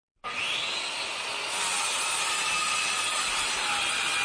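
Power saw cutting wood: a steady high whine over a rasping hiss, starting about half a second in.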